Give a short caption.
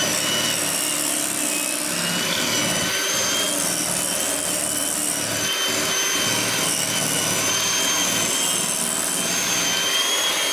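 Electric mixer running continuously, creaming butter, cream cheese and powdered sugar together for cream cheese icing. Its motor whine wavers up and down in pitch as the beaters work through the mix.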